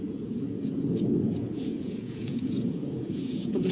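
A garden spade being worked into soil around plants, with faint, scattered scrapes and rustles of earth and leaves over a steady low background hum.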